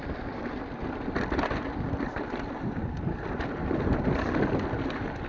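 Mountain bike riding down a dirt singletrack: wind rushing over the microphone and tyres rolling on dirt, with scattered clicks and knocks from the bike going over rocks.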